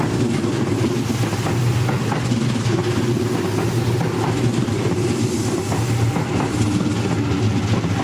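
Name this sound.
electric train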